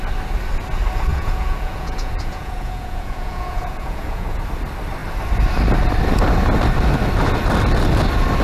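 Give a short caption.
Passenger train running along the line, heard from its window.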